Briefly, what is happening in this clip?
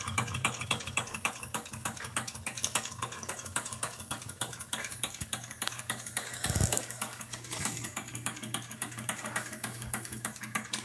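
Wilesco D11 toy live steam engine running, giving a faint, fast, even ticking as it drives a model oil pump jack through its reduction gearing.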